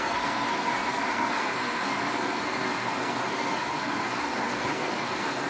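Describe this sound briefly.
Flatmaster drum sander running steadily, a loud machine hum with a faint steady whine.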